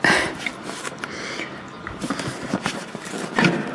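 Handling noise from a handheld camera being picked up and turned around: a short rustle near the start, small clicks, and one sharp knock about three and a half seconds in.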